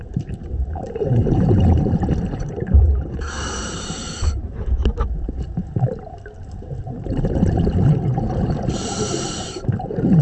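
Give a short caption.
Scuba diver breathing through a regulator underwater.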